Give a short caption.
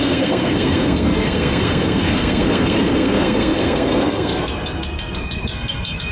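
Container wagons of a freight train rolling past on the rails, a steady noise of wheels on track.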